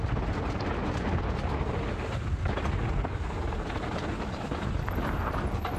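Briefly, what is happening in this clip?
Mountain bike tyres rolling fast over a dirt and gravel trail under a steady rumble of wind on the microphone, with frequent small clicks and knocks as the bike rattles over bumps and stones.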